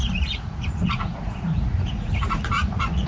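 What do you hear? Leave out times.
Small songbirds at a seed feeder giving many short, high chirps, with a few sharp taps in between.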